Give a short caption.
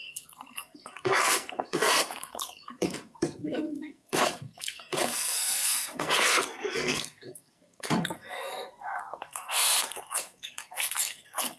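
Close-miked slurping and chewing of chilli oil noodles: a run of wet slurps of long noodle strands, with chewing between them.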